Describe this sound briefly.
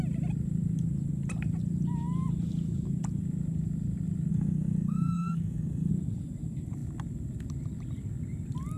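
Baby monkeys giving faint, short rising squeaks a few times over a steady low rumble, with scattered small clicks.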